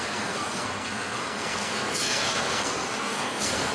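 Double-stack container train's well cars rolling past, a steady rumble and rattle of steel wheels on rail, with a brief high wheel squeal about two seconds in.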